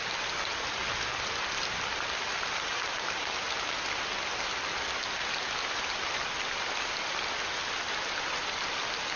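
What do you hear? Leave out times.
Steady rain falling on tree leaves: an even hiss of rainfall with scattered drop ticks, unchanging throughout.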